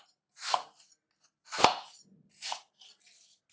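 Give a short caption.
Kitchen knife dicing a peeled apple on a wooden chopping board.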